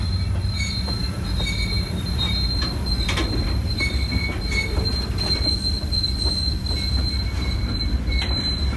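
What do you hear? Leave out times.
Freight train of covered hoppers and boxcars rolling past at close range: a steady low rumble of steel wheels on rail with scattered clicks over the joints.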